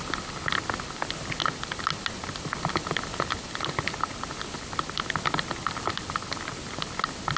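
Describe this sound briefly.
Rain and water drops pattering on the kayak and the camera.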